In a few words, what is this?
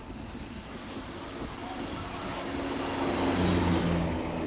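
truck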